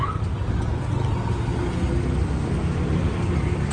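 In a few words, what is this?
vehicle engine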